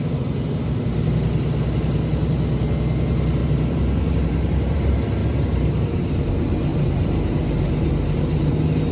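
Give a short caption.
Cabin noise inside a moving NEFAZ 5299 city bus: its Cummins ISBe diesel engine running steadily while cruising, under a constant low rumble of road and tyre noise.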